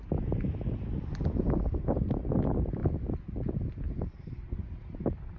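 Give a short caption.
Wind buffeting the microphone in irregular gusts, a low rumbling rush.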